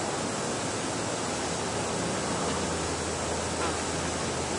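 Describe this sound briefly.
Steady, even rushing hiss with no distinct events in it.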